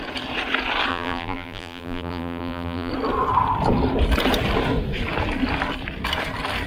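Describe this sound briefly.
Wind buffeting an action camera's microphone over the rush of mountain bike tyres rolling on a sandy dirt trail, with a few louder knocks and rattles as the bike goes over bumps.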